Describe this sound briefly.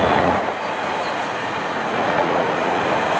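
GO Transit commuter train of bilevel coaches running past the platform.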